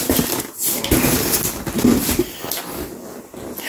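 Cardboard box being opened by hand and its contents handled: irregular rustling and scraping with small knocks, the loudest a sharp knock about two seconds in.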